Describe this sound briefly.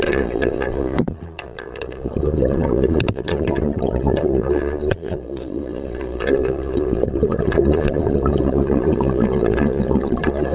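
Underwater sound heard through a camera housing: a dense, muffled rush of water and bubbling, with scattered sharp clicks.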